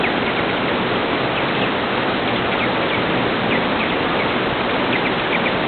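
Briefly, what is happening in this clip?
Hummingbirds squabbling: short high chip calls in quick little clusters, several times, over a steady hiss of background noise. These are the chase calls of birds fighting over the feeder.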